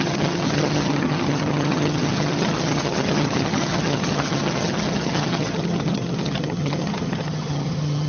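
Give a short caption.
Benelli 600 inline-four motorcycle engine held under load on a top-speed run, its pitch climbing slowly as the bike gains speed, under heavy wind rushing over the microphone.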